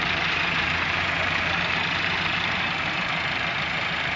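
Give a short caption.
Massey Ferguson 385 tractor's four-cylinder diesel engine running steadily while driving a wheat thresher through its PTO shaft, the thresher adding a continuous rushing drone.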